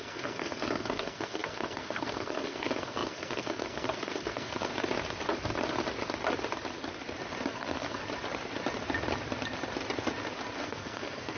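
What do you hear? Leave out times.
Rain pattering steadily in the first part.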